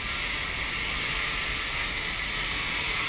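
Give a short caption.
Quadcopter's motors and propellers whirring, growing louder as it comes down and hovers close.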